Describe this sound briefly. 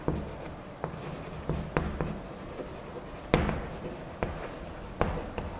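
Chalk writing on a chalkboard: irregular sharp taps and short scratchy strokes as words are written out.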